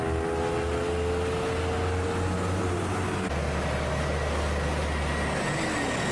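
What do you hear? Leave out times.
Diesel engines of heavy tractor-trailer trucks passing close by, their engine notes rising slowly as they pull away and gain speed, over general road traffic.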